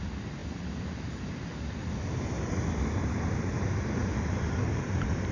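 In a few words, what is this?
camping stove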